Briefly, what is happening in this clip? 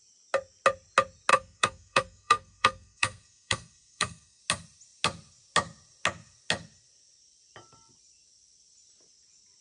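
Insects buzzing steadily, with a few scattered wooden knocks of logs being handled.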